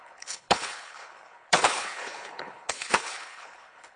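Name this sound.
pistol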